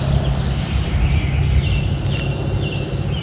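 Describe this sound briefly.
Songbirds chirping and trilling, with now and then a sharp tap as a bird pecks seed on the wooden feeder board right by the microphone, over a low steady hum.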